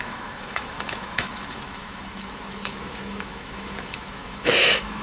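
A cat nibbling at a cellophane-wrapped bouquet of roses: a few small crackles and clicks, then one short, loud puff of noise a little under five seconds in.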